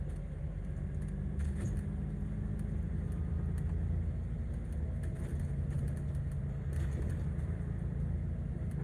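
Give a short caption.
Engine of an Alexander Dennis Enviro400 MMC double-decker bus, heard from on board while the bus is under way. Its pitch climbs and drops back several times as it changes gear. Occasional clicks and rattles come from the bus interior.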